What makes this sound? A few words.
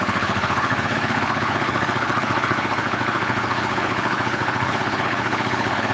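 motorcycle engine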